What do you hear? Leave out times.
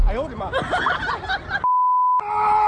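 A loud thump with excited voices.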